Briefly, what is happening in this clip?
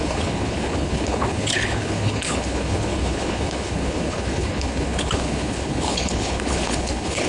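A person chewing and biting into crisp fried chicken wings, close to the microphone: scattered short crunches and clicks, more of them in two brief clusters.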